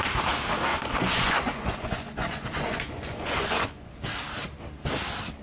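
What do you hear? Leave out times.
Fingertips scratching and rubbing over the taut inflated vinyl of a kids' inflatable pool, in irregular short strokes with a few sharper taps.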